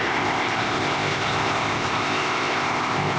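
Loaded six-wheel dump truck's diesel engine running steadily as the truck drives slowly, fading out at the very end.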